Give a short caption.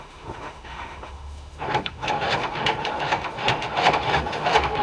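Hand-cranked Chinese patcher leather sewing machine stitching veg-tanned kangaroo leather: a fast, steady clatter of the needle and shuttle mechanism as the handwheel is turned.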